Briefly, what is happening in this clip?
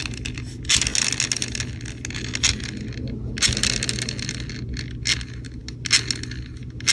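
Hands handling the metal gearbox shell and internal parts of an airsoft rifle.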